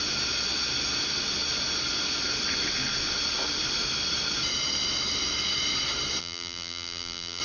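Dry nitrogen purging through a freshly soldered copper pipe: a steady hiss carrying several thin whistling tones, some of which shift in pitch about halfway through. The gas is kept flowing while the joint cools, to stop scale forming inside the tubing.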